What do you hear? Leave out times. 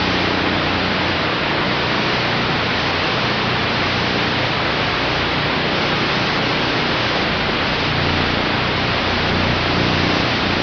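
Steady loud hiss of static from an analog satellite TV receiver's audio on a channel with no usable signal.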